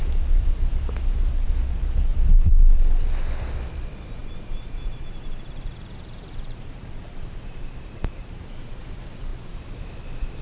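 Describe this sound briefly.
Evening insect chorus in late summer.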